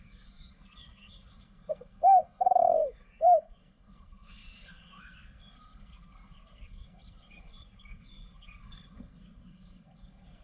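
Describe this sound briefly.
Caged decoy spotted dove cooing.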